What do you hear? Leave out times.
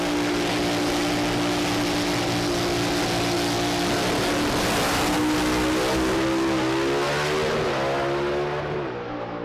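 Supercharged alcohol-burning V8s of Top Alcohol Funny Cars at full throttle during burnouts and runs: two loud revs that rise and fall in pitch, a quieter spell.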